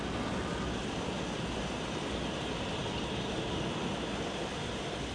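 CRH high-speed electric multiple unit running past along a station platform: a steady rushing noise from the passing train.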